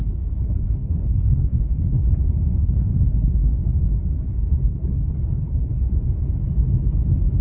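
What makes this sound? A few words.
car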